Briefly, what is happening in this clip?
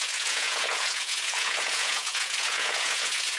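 Water from submersible arching fountain jets splashing down steadily onto concrete paving and into a pool, a dense patter of falling drops.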